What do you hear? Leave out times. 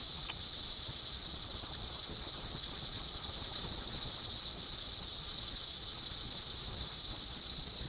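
A dense chorus of Brood X 17-year periodical cicadas singing, a steady high-pitched buzz that holds unbroken.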